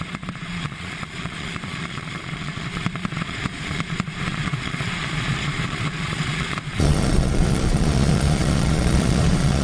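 Road and wind noise of a moving car. It turns abruptly louder and deeper about six and a half seconds in.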